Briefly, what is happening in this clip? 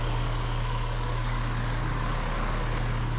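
Roll-off garbage truck's diesel engine running steadily.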